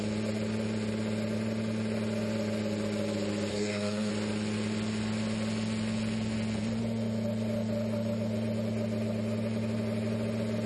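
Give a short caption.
Quadcopter's electric motors and propellers humming steadily, heard close up from the camera on the aircraft.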